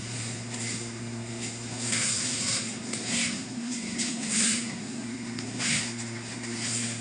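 Cotton martial-arts uniforms swishing and bare feet scuffing on the mats as two partners grapple and throw, in a string of short rustles, over a steady low hum.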